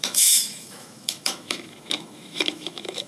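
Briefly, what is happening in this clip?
A plastic bottle of Fanta being opened and the soda poured out.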